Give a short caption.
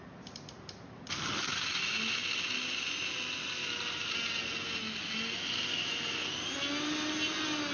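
Electric mixer grinder with a small steel jar grinding a dry-fruit mixture into powder. A few clicks as the jar and switch are handled.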